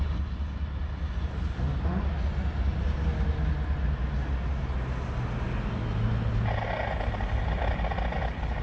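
CSX diesel freight locomotives running as the train comes along the track, with wind buffeting the microphone. A brighter steady sound joins about six and a half seconds in and lasts about two seconds.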